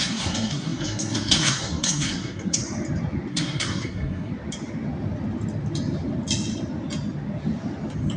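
Scattered light clicks and metallic taps from hands and hand tools working on a fan coil unit's electric fan motor, over a low steady hum.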